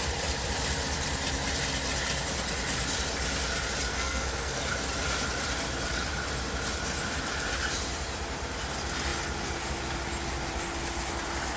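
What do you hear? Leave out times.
Canadian Pacific Holiday Train's decorated boxcars rolling past: a steady heavy rumble with wheels clicking over rail joints.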